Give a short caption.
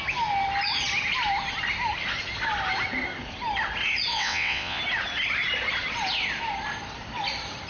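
Many birds calling together.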